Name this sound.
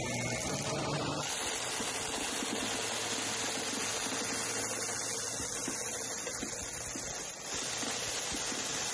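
vacuum cleaner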